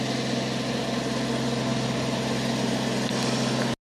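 A steady low machine hum with an even hiss above it, cutting off abruptly just before the end.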